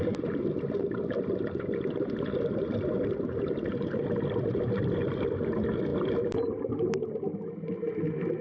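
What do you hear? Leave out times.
Muffled underwater sound of scuba diving: a steady low rush, with bursts of regulator exhaust bubbles gurgling now and then.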